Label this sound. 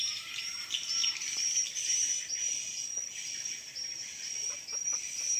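insect chorus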